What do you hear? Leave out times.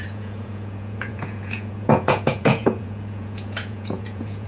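Eggs cracked into a ceramic mug.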